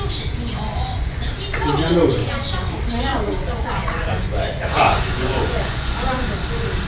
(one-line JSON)
{"title": "Beitou, Taipei - In the restaurant", "date": "2013-04-01 12:26:00", "description": "In the restaurant, Several workers are to discuss the news on television, Sony PCM D50 + Soundman OKM II", "latitude": "25.14", "longitude": "121.50", "altitude": "24", "timezone": "Asia/Taipei"}